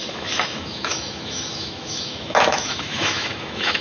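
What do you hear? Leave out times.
Irregular clicks and taps from handling a plastic bicycle fender as it is fitted to the frame, with a few sharper snaps standing out.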